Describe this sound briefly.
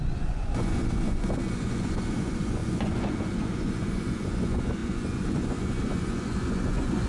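Tata Hitachi Zaxis 140H crawler excavator's diesel engine running hard under hydraulic load as it digs soil and swings to load a tipper truck, with scattered knocks of earth and stones.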